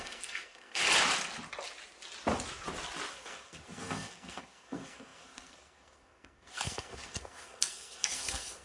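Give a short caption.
A run of irregular scrapes, rubs and knocks.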